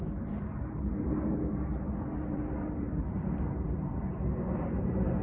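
Steady low rumble of an airliner flying in on approach to the airport, with a steady hum through the first half.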